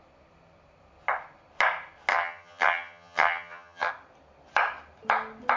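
Kitchen knife slicing garlic cloves on a wooden cutting board: a run of sharp chops, about two a second, starting about a second in.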